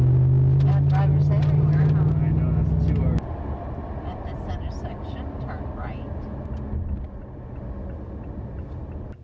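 Car running on the road, heard from inside the cabin: a loud low engine drone that rises slightly in pitch for the first three seconds or so, then breaks off suddenly to a quieter low road rumble.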